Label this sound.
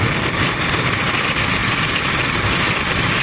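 wind noise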